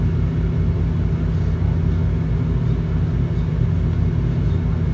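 A steady low hum with a faint regular flutter, and no other sound standing out.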